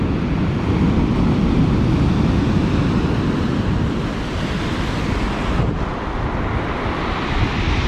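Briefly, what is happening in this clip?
Stormy sea surf breaking on a pebble beach: waves crash and rush up the shingle.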